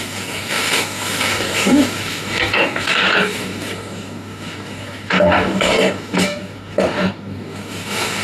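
Plastic packaging rustling and crinkling as bandsaw parts are unpacked, with sharp metallic clanks and knocks as flat sheet-metal parts are handled: a few about two and a half seconds in and a louder cluster about five and a half seconds in.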